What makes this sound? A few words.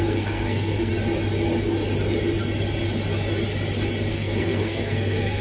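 room tone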